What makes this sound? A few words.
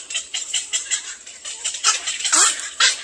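bird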